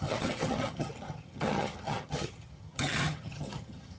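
Scissors and hands working at the packing tape and cardboard of a shipping box: a run of short scrapes and rustles, with two louder rasping rips about one and a half and three seconds in, the second the loudest.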